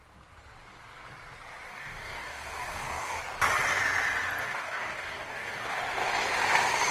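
00 gauge model trains running past on outdoor track. The running noise builds steadily, jumps louder about three and a half seconds in, swells as a train passes, and falls away near the end.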